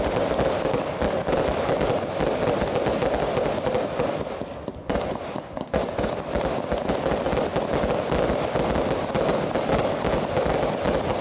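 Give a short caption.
Category 2 consumer fireworks firing a dense barrage: launches and bursts follow one another almost without pause.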